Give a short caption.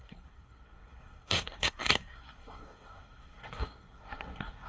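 A small blade cutting a planting hole through woven plastic ground-cover sheet.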